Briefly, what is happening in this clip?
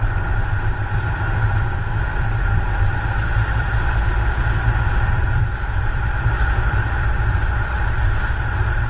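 A car driving steadily along a road: a continuous deep rumble of engine and tyres, with no sharp events.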